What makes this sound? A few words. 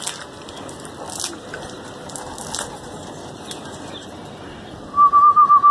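whistling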